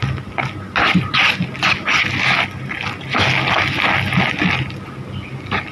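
Metal fork stirring sauce-coated instant noodles in a paper cup: a run of quick scrapes and clicks against the cup from about a second in until about five seconds in, then one more click near the end.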